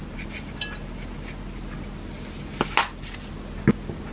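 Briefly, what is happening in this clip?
Dishes being handled on a kitchen counter: a few light clicks.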